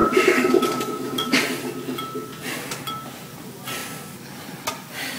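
Loaded steel barbell and plates clinking, a thin metallic ring fading out over about three seconds, with a few soft faint noises as it is handled.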